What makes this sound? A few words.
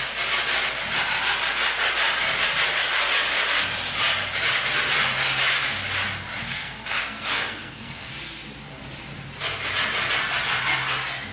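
broom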